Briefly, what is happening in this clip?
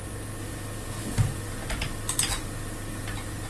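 A few scattered, faint clicks from computer controls (keyboard or mouse) over a steady low hum.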